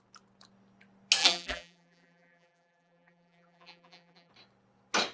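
Silicone whisk working a thick cream sauce in a skillet: a short wet clatter about one and a half seconds in, then quick repeated strokes against the pan near the end.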